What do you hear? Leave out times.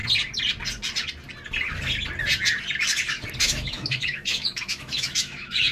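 A flock of zebra finches calling together: a dense, continuous chatter of short, high chirps.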